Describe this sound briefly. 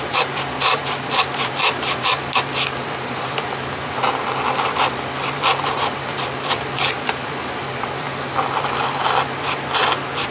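Hobby knife cutting a servo slot into a foam tail boom: many short strokes in irregular runs.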